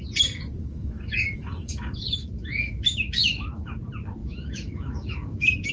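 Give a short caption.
Small birds chirping and twittering in many short, irregular calls over a steady low rumble.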